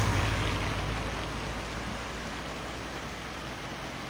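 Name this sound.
car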